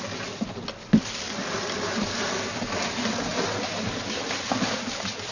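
Release liner being pulled off a peel-and-stick roofing underlayment membrane: a steady ripping hiss that starts after a single knock about a second in.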